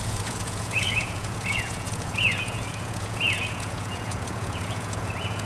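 A bird chirping faintly in short calls about once a second, over a low steady hum.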